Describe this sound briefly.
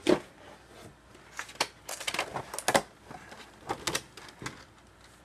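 Irregular clicks and clatter of plastic miniature trays and packaging being handled and set down on a cloth-covered table.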